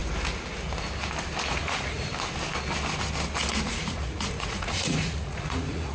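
Scattered faint clicks, scrapes and rustles of a small knife working into the spiky rind of a ripe jackfruit around its stem, and the fruit shifting on newspaper, with the sharpest knock about four and a half seconds in, over a low steady hum.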